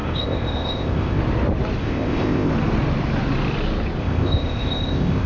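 Busy city street traffic, with car and motorbike engines running close by in a steady low hum. A thin high tone sounds briefly twice.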